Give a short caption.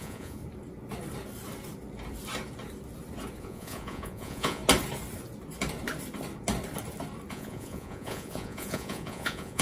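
Thick cauliflower fufu dough being stirred and folded in a stainless steel saucepan: faint squelching with scrapes and a few sharp knocks of the spoon against the pot.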